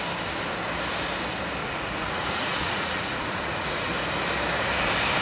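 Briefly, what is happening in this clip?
The CFM56 jet engines of a Ryanair Boeing 737 running steadily at ground idle, a continuous jet hiss with a thin high whine on top.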